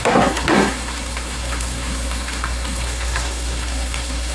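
Breaded chicken cutlet shallow-frying in a skillet of hot oil: a steady sizzle with scattered crackles and pops. Two short, louder bursts come in the first second.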